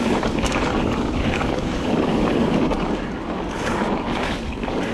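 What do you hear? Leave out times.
Mountain bike riding down a dirt trail: tyres rolling and skidding over dirt and roots, with frequent rattles and knocks from the bike over bumps.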